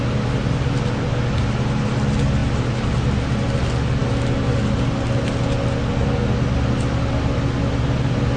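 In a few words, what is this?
hum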